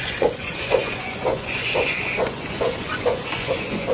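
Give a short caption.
Miniature steam locomotive pulling away.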